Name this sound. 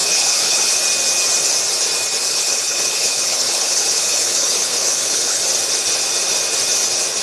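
vacuum cleaner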